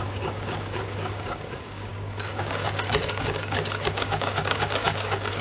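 Wire balloon whisk beating cake batter in a glass bowl, its wires ticking rapidly against the glass, with a brief lull about one and a half seconds in. This is the melted butter and rice-bran oil being mixed into the batter. A steady low hum runs underneath.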